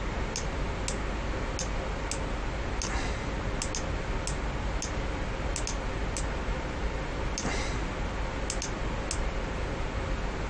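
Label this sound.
computer mouse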